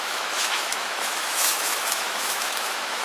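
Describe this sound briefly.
Steady outdoor background hiss, with a few faint soft rustles and taps.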